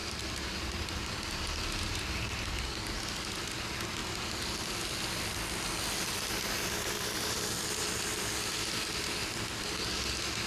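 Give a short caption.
Kato E233 Chuo Line model train rolling past on its track.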